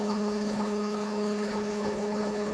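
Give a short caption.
Plus Mill S5 five-axis dental milling machine running, its spindle whining steadily with several held tones as a thin end mill cuts a zirconia disc.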